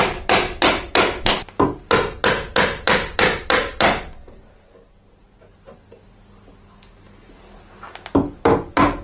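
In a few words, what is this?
wood chisel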